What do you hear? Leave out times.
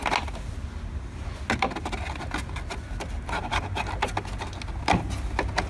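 Scattered light clicks and knocks of hand work in a car's engine bay, with three louder knocks spread through.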